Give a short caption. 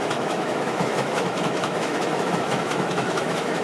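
Diesel-hauled passenger train of Mk1 coaches approaching and passing close by: engine noise builds steadily.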